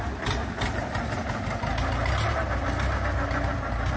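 Long-tail boat engine running steadily under way, its long propeller shaft churning the river water. A couple of short sharp clicks sound in the first half.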